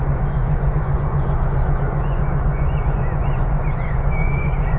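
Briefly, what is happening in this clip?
Distant Class 50 diesel locomotives, heard before they come into sight: a low, throbbing engine drone that grows steadily louder as they approach, with birds chirping.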